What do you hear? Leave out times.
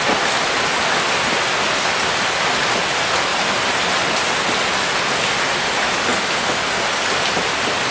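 Medium rain falling steadily: an even hiss of many drops.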